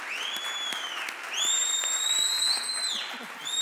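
Audience applause with piercing whistles from the crowd: a short whistle that rises and falls, then a long held one, the loudest sound, and another starting near the end.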